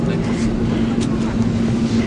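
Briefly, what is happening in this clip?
Steady low rumble of a parked airliner's cabin during boarding.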